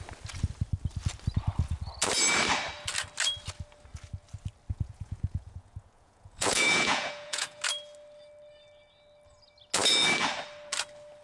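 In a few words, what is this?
rifle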